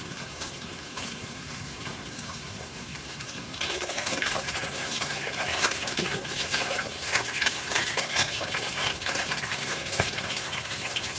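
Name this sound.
water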